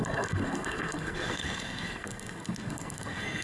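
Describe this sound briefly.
A scuba diver breathing underwater through a regulator: exhaled bubbles rumble out in several long bursts, with scattered sharp clicks throughout.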